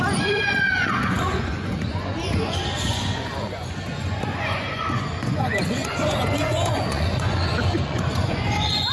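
A basketball bouncing on a gym floor during play, with repeated short knocks, under the shouts and voices of players and spectators, echoing in a large hall. A louder knock comes just before the end.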